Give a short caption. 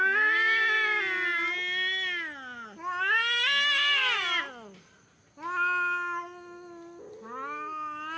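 Two cats in a face-to-face standoff, yowling: about five long, wavering caterwauls that rise and fall in pitch, the warning calls of a cat confrontation.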